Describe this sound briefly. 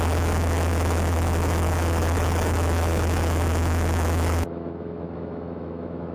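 Citabria light plane's piston engine and propeller droning steadily in cruise, with wind rush over the airframe.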